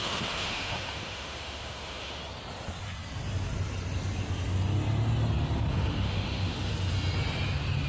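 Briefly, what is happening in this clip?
Small geared toy quadcopter's motors and propellers whining in flight, the pitch rising and falling with the throttle.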